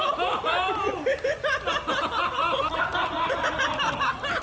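People laughing, a continuous run of short, quick laughs.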